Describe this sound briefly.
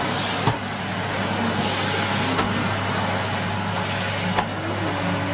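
Numatic Henry cylinder vacuum cleaner running steadily, sucking on carpet through its hose and floor tool, with a few brief knocks as the tool is worked.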